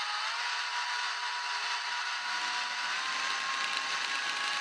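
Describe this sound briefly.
H0 model diesel locomotive running: a mechanical whir with a thin whine that climbs slowly in pitch.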